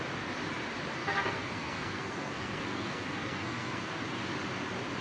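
Steady outdoor traffic noise, with one short vehicle horn toot about a second in.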